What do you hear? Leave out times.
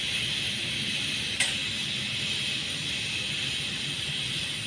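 Paint spray gun hissing steadily as coating is sprayed onto underground pipes.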